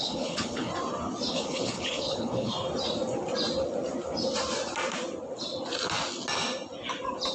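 A person eating and chewing, then several sharp clinks of a metal spoon against ceramic dishes, spaced about a second apart in the second half.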